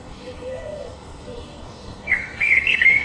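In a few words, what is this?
bird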